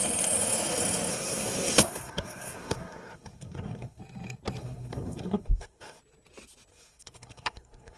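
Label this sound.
drill press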